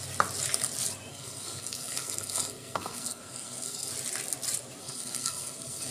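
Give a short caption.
Hands kneading a damp dough of washed poha, curd and semolina in a bowl: an irregular wet rustling and squishing, with a couple of light clicks.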